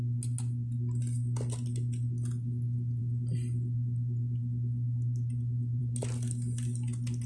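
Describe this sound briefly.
A steady low electrical hum.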